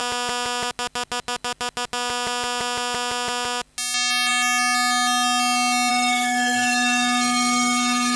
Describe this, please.
Sound effects > Objects / House appliances
Christmas Tree LED Electromagnetic Field Recording #005
Electromagnetic field recording of a Christmas Tree LED (Light Emitting Diode). The pickup coil is placed on top of the LED and it's capturing part of the sequence where LEDs are turned on and off sequentially. At minute #0:22 the LEDs are again changing the intensity gradually. Electromagnetic Field Capture: Electrovision Telephone Pickup Coil AR71814 Audio Recorder: Zoom H1essential